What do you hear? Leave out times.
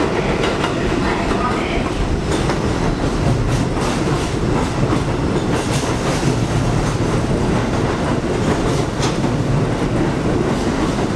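A train of Budd R32 stainless-steel subway cars running past close by: a steady loud rumble of steel wheels on the rails, with irregular sharp clacks as the wheels cross rail joints.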